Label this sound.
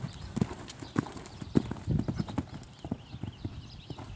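horse hooves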